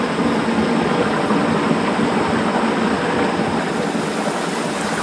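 Shallow rocky stream running over stones: a steady rush of water.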